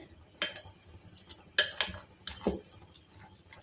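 Metal spoon clinking and scraping against a glass bowl while stirring a wet flour-and-vegetable batter: about half a dozen irregular, fairly quiet clicks and knocks.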